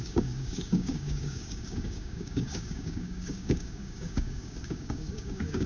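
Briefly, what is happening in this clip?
Low wind rumble on the microphone.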